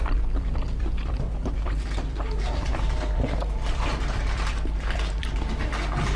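Close-miked eating sounds: chewing with small wet mouth clicks and smacks, then a bite into a curried boiled egg near the end. A low steady hum runs underneath.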